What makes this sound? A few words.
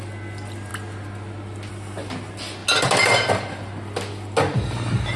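glass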